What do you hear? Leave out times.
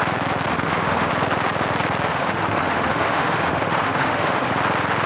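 Motorcycle engine running at a steady cruise while riding, with wind rushing over the microphone.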